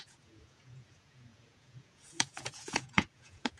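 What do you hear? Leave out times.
A paper instruction sheet rustling as it is handled.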